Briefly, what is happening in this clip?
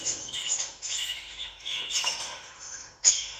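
Female budgerigar chirping and chattering in quick runs of short, high calls, with brief pauses between runs.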